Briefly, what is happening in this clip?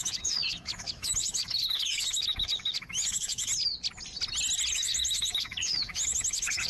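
Bird-lure recording of small songbirds calling.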